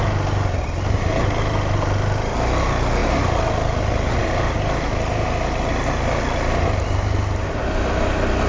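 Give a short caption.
Adventure motorcycle engine running at steady throttle while the bike is ridden along a dirt trail, with a heavy low rumble throughout.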